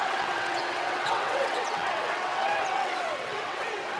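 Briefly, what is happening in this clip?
Basketball game sound in a gym: the crowd's din and voices shouting, easing off a little, with sneakers squeaking on the hardwood and a basketball bouncing on the court.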